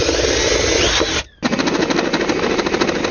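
Cordless drill boring a hole down through a van's floor panel: the drill runs steadily, drops out briefly about one and a half seconds in, then starts again with a fast chattering rattle that stops just before the end.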